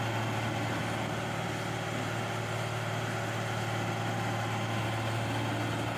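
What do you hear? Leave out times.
Heavy diesel engine of a Dynapac single-drum road roller running steadily with a deep hum.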